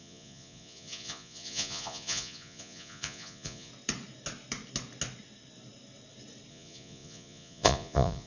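A metal mesh strainer clicking and tapping against the rim of an enamel pot as soaked rice is tipped out of it into water, a quick run of light taps over a few seconds. Two louder knocks near the end.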